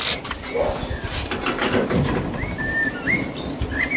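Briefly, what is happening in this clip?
Screws and screwdriver handled against a tumble dryer's top panel.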